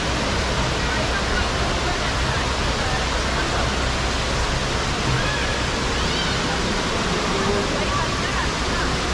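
Steady rushing of water from a tall indoor waterfall cascading down a multi-storey wall, with faint crowd voices behind it.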